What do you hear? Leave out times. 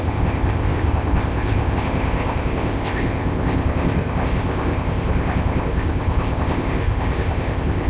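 Indian Railways passenger coach in motion, heard from inside: a steady rumble of the running train and its wheels on the track.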